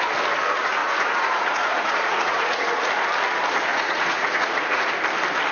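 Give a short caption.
Audience applauding, dense and steady.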